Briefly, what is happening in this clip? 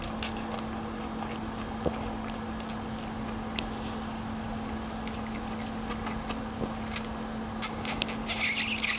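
Close-miked eating of chow mein noodles.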